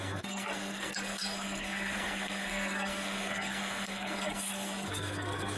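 A few light clinks and taps of a stainless-steel mixer-grinder jar and its lid being handled, over a faint steady hum.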